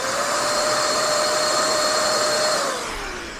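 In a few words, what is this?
vacuum cleaner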